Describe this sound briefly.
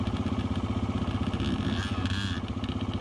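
Four-stroke single-cylinder dirt bike engine (KTM 250 EXC-F) running steadily at low revs.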